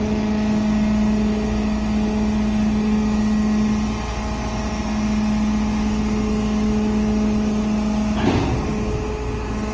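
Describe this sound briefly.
ISUZU FTR compactor truck's diesel engine and hydraulic pump speed up as the compactor control is pressed and run steadily while the packer plate cycles through its compaction stroke.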